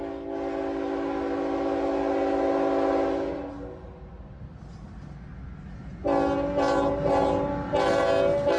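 Diesel locomotive air horn, a chord of several notes: one long blast lasting about three and a half seconds starting near the start, then after a pause a series of shorter blasts near the end as the freight locomotive draws close.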